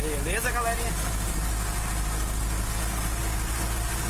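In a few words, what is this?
truck engine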